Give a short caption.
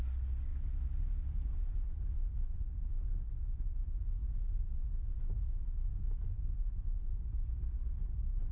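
An off-road vehicle driving up a rocky gravel trail: a steady low rumble of engine, tyres and drivetrain.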